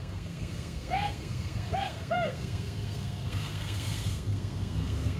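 Motorcycle engines running on a street, a steady low rumble. Three short high-pitched calls come about half a second in, and a brief hiss follows around the middle.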